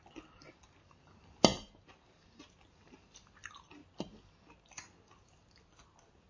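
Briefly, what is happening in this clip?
Close-miked chewing of chicken shawarma and pita bread: soft, wet mouth clicks scattered throughout.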